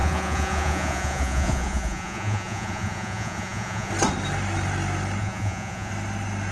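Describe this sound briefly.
Tractor diesel engine pulling hard under heavy load in four-wheel drive low gear, straining to haul an overloaded trolley up a steep slope.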